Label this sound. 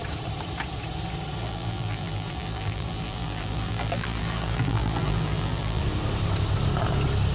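gas burner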